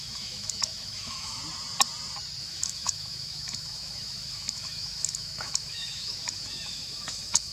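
Steady insect chorus, an even high-pitched drone, over a low rumble, with scattered sharp clicks and snaps, the loudest about two seconds in.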